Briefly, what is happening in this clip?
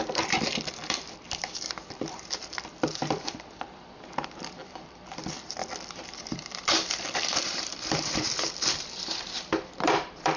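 A shrink-wrapped cardboard trading-card box being cut open and unwrapped by hand.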